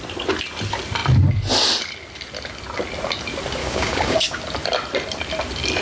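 Close-miked eating sounds: wet chewing and slurping of bulgogi hotpot with its broth, many small sticky clicks, and a brief louder slurp a little over one and a half seconds in.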